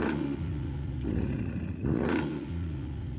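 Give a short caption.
Ford Mustang GT's 5.0 V8 through a 76 mm DD Exhaust valved system, revved in repeated quick blips, each falling back in pitch toward idle.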